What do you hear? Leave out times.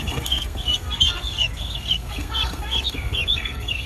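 A crowd of newly hatched ducklings peeping together in rapid, high chirps that overlap without pause. A few brief rustles from the birds being handled break in now and then.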